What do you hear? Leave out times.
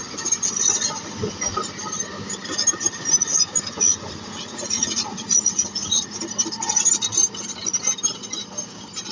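Komatsu D155A crawler bulldozer working, its steel tracks clattering, clinking and squealing over a steady diesel engine hum.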